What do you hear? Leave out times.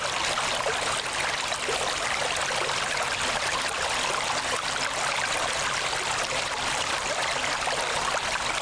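Steady rushing noise like running water or rain, even and unchanging, with the deep low end cut away. It is the masking background track of a subliminal recording.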